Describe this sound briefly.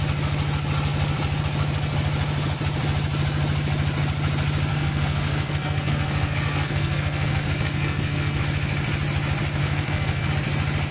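Sawmill log band saw running and cutting along a log.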